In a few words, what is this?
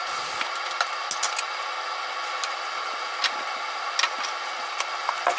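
vacuum cleaner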